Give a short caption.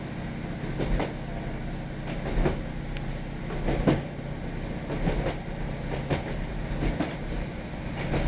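A Class 156 Sprinter diesel multiple unit running along the line, heard from inside the carriage: the steady drone of its underfloor Cummins diesel engine.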